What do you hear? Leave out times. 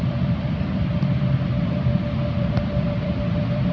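Steady mechanical hum with a constant whining tone from the gym's ventilation and air-conditioning units, with a few faint taps.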